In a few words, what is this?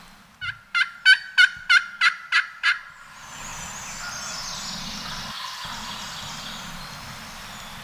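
turkey call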